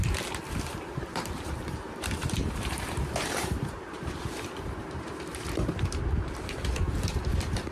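Wrapping paper rustling and crinkling as small hands pat and scrabble on a cardboard toy box, in scattered irregular taps with one sharper tap about five and a half seconds in.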